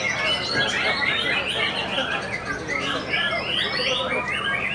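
White-rumped shamas singing together in a dense, overlapping chorus of quick whistled phrases, sweeping notes and chatter, with no let-up.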